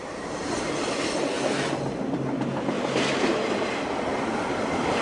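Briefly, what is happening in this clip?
Double-stack container freight cars rolling past at very close range: steel wheels on the rails making a continuous rumble.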